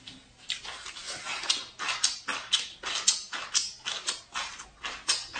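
Close-miked mouth and breath sounds while eating spicy food: a quick, irregular run of short sharp breaths, sniffs and lip smacks, about two or three a second.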